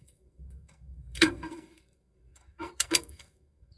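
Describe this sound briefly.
Hand ratchet wrench clicking in short irregular runs, with small metal clinks, while the bolt and locking washer holding the output flange onto a Turner T5A gearbox's output shaft are screwed in and tightened.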